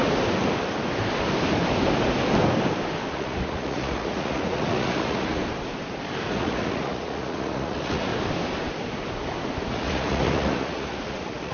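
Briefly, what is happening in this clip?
Waves washing onto a beach.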